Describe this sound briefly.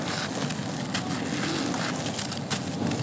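Hands crumbling dry, gritty cement: continuous crunching with many small sharp cracks as chunks break apart, and loose grit sifting back onto the pile.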